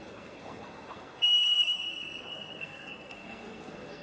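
Referee's whistle blown once about one and a half seconds in to start the wrestling bout: a loud, steady, high blast that eases into a longer, softer tail.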